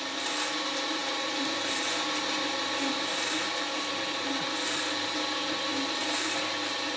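A construction machine's motor running steadily, a dense steady mechanical noise with a constant whine in it, during hand-poured concrete work.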